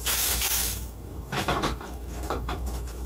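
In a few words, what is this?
plastic bag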